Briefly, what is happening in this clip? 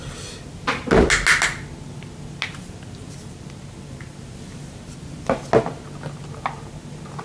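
Small plastic clicks and taps from handling the Apeman A79 action camera while working its battery compartment: scattered single clicks.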